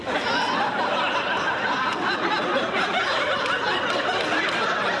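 Studio audience laughing, swelling up just after the start and going on without a break.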